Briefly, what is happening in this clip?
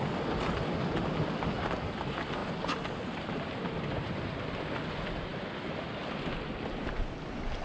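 Wind buffeting the microphone over surf washing against a rocky shoreline.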